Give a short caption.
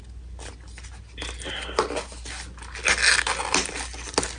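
Packaging of a COVID-19 self-test kit being handled and torn open: rustling and tearing.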